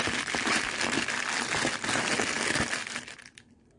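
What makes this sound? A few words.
plastic bag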